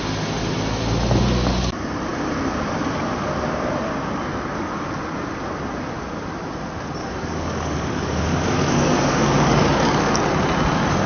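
Outdoor traffic noise with the low engine sound of a road vehicle, loudest about two thirds of the way through. The sound changes abruptly about two seconds in, when a low steady hum cuts off.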